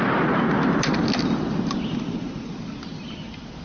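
The rolling echo of a Mauser 1871 (Gewehr 71) rifle shot, an 11mm Mauser black-powder round, dying away over about four seconds. A few sharp clicks come between a half and one and a half seconds in.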